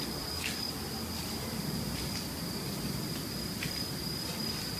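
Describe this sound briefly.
Crickets calling as one steady high-pitched tone.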